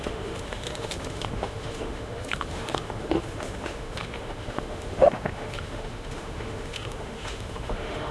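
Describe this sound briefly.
Close-miked eating by hand: a person chewing and biting crunchy fried fish, pakoda and watery rice, with scattered sharp mouth clicks.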